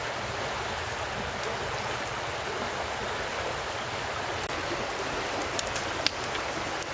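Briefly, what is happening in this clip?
Steady rush of flowing water, with a wood campfire crackling over it.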